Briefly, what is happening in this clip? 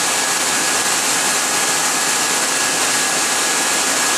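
Steady rushing noise with faint high whistling tones, even throughout, like air-handling or machinery running in a machine shop.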